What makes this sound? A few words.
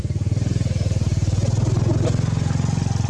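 engine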